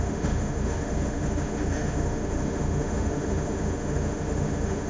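Mercedes-Benz Citaro Facelift city bus standing with its engine idling: a steady low drone with a faint even hum above it, unchanging throughout.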